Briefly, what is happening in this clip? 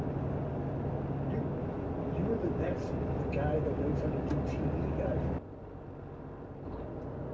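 Engine and road noise inside a moving car's cabin, with indistinct voices in the background.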